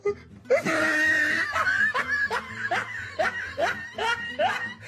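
A person laughing hard: a loud shrieking outburst about half a second in, then a fast run of short rising 'ha' bursts, about three a second, broken by a brief cut-out near the end.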